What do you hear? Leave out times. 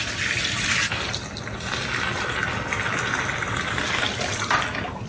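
Hot water poured in a steady stream from a plastic bucket, splashing into a plastic tote of foaming degreaser solution.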